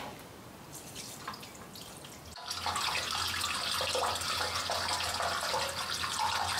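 Water pouring from a plastic jerrycan's spout down into an open PVC vent pipe, starting about two and a half seconds in after a quiet stretch. The drain-and-vent plumbing is being filled with water to test it for leaks.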